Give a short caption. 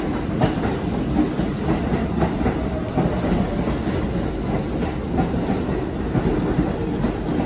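NYC subway train running along the track through the station, its wheels clacking over rail joints.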